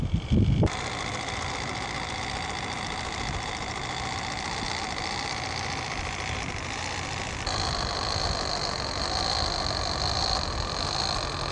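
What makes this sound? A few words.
RC car motor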